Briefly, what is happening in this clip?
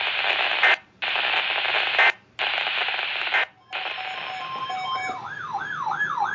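NOAA Weather Radio emergency alert over a handheld radio's speaker: the raspy, buzzing data bursts of a SAME alert header, three in a row with short gaps.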